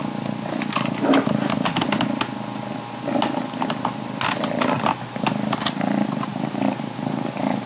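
Orange kitten purring steadily at close range, a quiet pulsing rumble, with scattered sharp clicks and rustles throughout.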